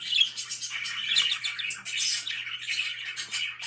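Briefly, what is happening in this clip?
Budgerigars chirping and chattering without a break, a busy stream of short squawks and warbles with quick clicks.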